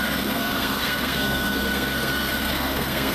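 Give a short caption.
An Airbus AS350 Écureuil helicopter's turboshaft engine and main rotor running steadily on the ground, a constant loud mechanical noise with one steady high-pitched tone held over it.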